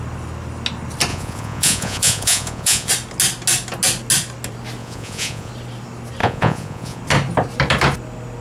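A run of quick sharp clicks, about four a second, from the trigger of a dispensing gun squeezing seam sealer. Then several heavy clunks as cast-iron weight plates are set down on the bare steel hood bracing.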